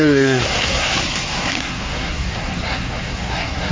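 A long cheering shout of "yeah", falling in pitch and ending about half a second in, then a steady low rumble with faint voices.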